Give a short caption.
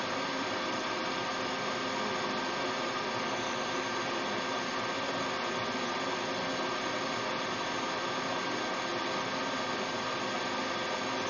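Steady whirring hum and hiss of a fan or blower running at a microsoldering bench.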